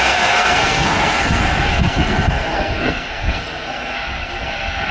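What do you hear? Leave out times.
Intercity express train passing the platform at speed.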